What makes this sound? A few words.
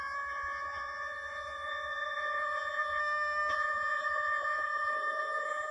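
rooster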